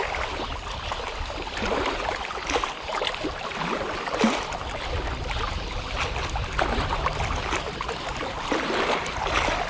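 Choppy water lapping against shoreline rocks: a steady wash with irregular small splashes.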